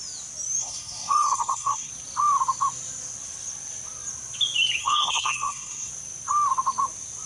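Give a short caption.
Zebra doves cooing back and forth.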